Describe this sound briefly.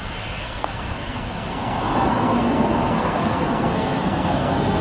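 Airbus A320's twin CFM56 turbofan engines at takeoff power as the airliner rolls past and climbs away: loud engine noise with high whining tones that slowly fall in pitch.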